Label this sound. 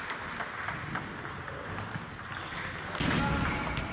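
table tennis ball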